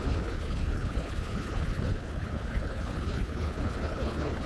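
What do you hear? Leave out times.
Ocean surf breaking and washing on a sandy beach as a steady roar, with wind buffeting the microphone and faint crowd voices.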